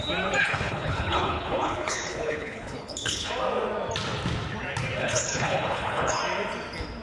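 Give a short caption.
Indoor volleyball play: the ball being struck by hands and hitting the hardwood floor in repeated sharp smacks, with players shouting to each other, all echoing in a large gym hall.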